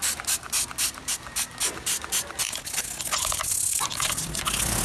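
Trigger spray bottle squirting degreaser in quick repeated sprays, about four or five a second, for the first couple of seconds. After that a small brush scrubs the foamed-up metal, a rougher rubbing sound that grows louder toward the end.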